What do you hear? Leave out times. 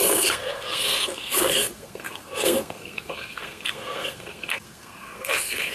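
Close-miked eating sounds: a person chewing and crunching crispy air-fried beef large intestine (so-daechang) with cream pasta.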